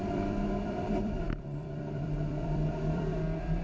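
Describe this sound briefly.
Dacia Logan Cup race car's engine running hard under race load, heard from inside the cabin.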